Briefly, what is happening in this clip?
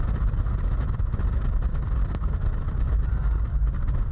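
Steady low rumble of a car on the move, heard from inside the cabin: tyre and engine noise.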